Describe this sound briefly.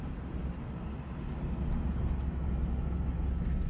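A car driving along a cracked paved road, heard from inside the cabin.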